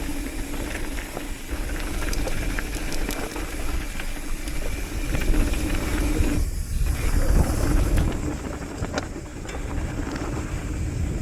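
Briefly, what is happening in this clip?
Hardtail mountain bike descending a dirt and gravel trail: a steady rush of wind on the microphone and tyres rolling over the ground, with the bike rattling and clicking over bumps.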